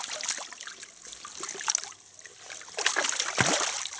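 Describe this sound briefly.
Water splashing and sloshing in irregular surges, with trickling and dripping, as a fish keepnet is shaken out and lifted in shallow lake water to release the catch.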